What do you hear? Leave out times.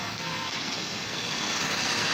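A truck driving past close by.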